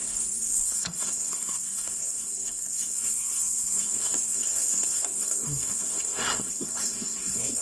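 A steady, high-pitched chorus of insects. A single sharp click comes about a second in, with a few faint ticks later.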